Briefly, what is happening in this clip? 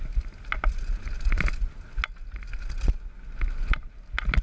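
Mountain bike descending a dirt trail at speed: low rumbling wind on the microphone under a steady run of rattling knocks from the bike over bumps.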